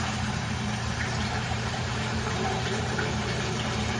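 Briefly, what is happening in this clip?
Tap water running steadily from a commercial sink faucet into a large stainless steel stockpot as it fills, over a steady low hum.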